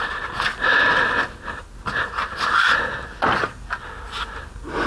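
Hands rubbing and scraping on a putty board as they gather dried putty scraps and work a lump of old glazing putty, in several soft swells, with one sharp knock about three and a half seconds in.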